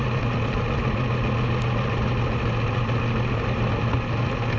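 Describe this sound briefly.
Sprint car's methanol V8 running at low, steady revs, heard from the car's onboard camera just after a push start.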